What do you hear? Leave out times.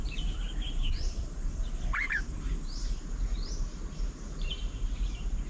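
Small birds chirping and calling at a garden bird table.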